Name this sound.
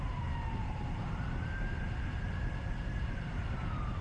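siren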